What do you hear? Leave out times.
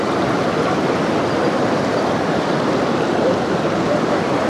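Rushing water of a shallow, rocky river, running steadily over stones.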